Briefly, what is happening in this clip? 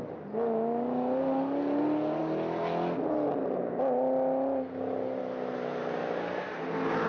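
Chevrolet Corvette C6 Z06's LS7 V8 through a Borla S-type exhaust, accelerating hard and pulling away through several upshifts: the engine note climbs, drops sharply at each gear change and climbs again.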